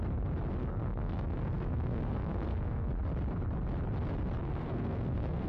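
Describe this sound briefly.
Motorcycle engine running in traffic.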